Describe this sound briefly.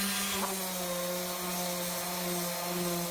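Small electric palm orbital sander with 220-grit paper running steadily against a rubber RC tyre sidewall.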